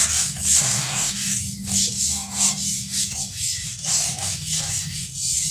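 Whiteboard duster rubbed back and forth across a whiteboard, a quick run of repeated scrubbing strokes.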